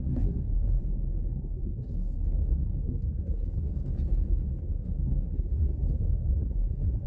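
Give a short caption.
Steady low rumble of a vehicle driving along a road, engine and road noise together, with a few faint knocks.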